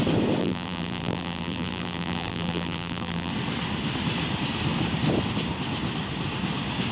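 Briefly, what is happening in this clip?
Freight train of covered cement hopper wagons passing close by, the wheels clattering over rail joints under a steady rush of noise.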